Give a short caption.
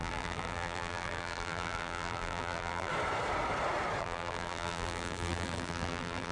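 Freight train of tank wagons hauled by a DB class 187 TRAXX electric locomotive passing close by.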